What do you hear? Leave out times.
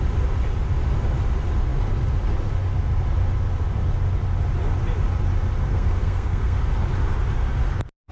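Steady cabin drone of a coach driving at highway speed: engine and road noise with a heavy low rumble.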